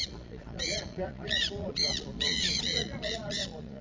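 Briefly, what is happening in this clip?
Parakeets squawking: a run of harsh, loud calls that each rise and fall in pitch, coming in quick clusters.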